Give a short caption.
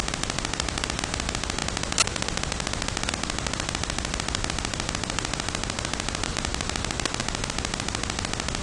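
Continuous crackling static made of rapid, closely packed clicks.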